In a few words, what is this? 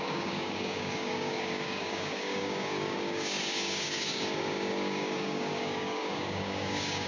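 sprayer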